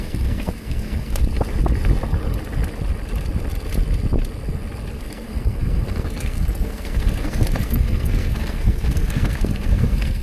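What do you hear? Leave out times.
Mountain bike riding down a rocky dirt trail: tyres rolling over rock and dirt with knocks and rattles, and wind rumbling on the microphone.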